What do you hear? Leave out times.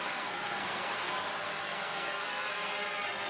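Small quadcopter drone flying: the steady whine of its electric motors and propellers, with the pitch shifting as it manoeuvres.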